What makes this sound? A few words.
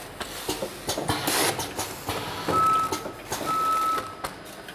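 packing machine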